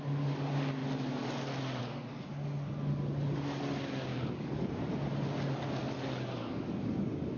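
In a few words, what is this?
racing truck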